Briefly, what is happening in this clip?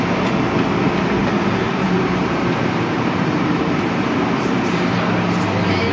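MTR M-Train heard from inside the carriage, slowing to a stop at a station.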